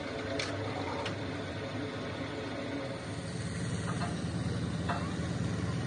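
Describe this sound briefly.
An engine idling steadily.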